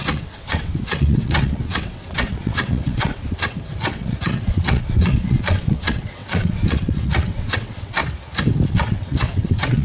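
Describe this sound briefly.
Two wooden pestles pounding pearl millet (mahangu) in a wooden mortar in turns, each stroke a sharp knock.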